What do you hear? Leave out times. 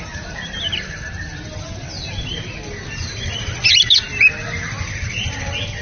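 Greater green leafbird (cucak ijo) calling in a worked-up state, which its keeper calls 'emosi' after a contest.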